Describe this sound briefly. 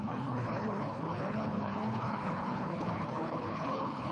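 Several banger racing cars' engines running and revving together, their pitches rising and falling throughout as the cars race round the track.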